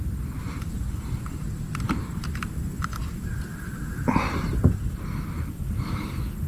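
A person breathing close to the microphone, short breaths about once a second. A few light clicks and a couple of soft knocks about four seconds in come from hands handling a small crappie and its hook.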